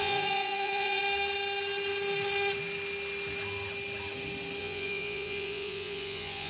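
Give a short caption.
High-speed spindle of a CNC glass milling machine whining at a steady high pitch while its water-cooled tool mills a glass plate.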